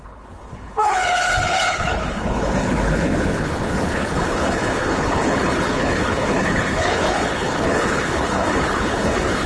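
Freight train locomotive's horn sounding one short blast about half a second in, the driver's greeting, followed by the rumble and wheel clatter of a loaded container train passing close by.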